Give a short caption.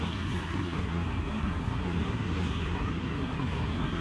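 Claas Lexion 770 Terra-Trac combine harvester at work harvesting: a steady, even drone of its engine and machinery.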